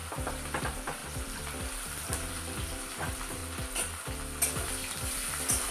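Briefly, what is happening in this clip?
Sliced red onions frying in hot oil and ghee in a kadai with a steady sizzle, stirred and scraped with a metal spatula that clicks against the pan many times.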